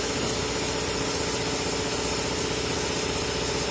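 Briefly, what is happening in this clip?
Castaly PRO 510 b CNC router station running steadily: a constant machine hum with a hiss over it while a board is moved onto its table.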